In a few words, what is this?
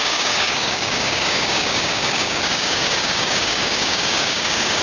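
angle grinder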